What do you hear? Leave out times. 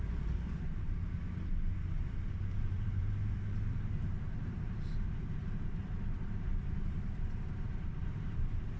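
Scania OmniLink CK270UB city bus running, heard from inside the passenger cabin: a steady, loud low rumble of engine and road noise with a faint whine over it.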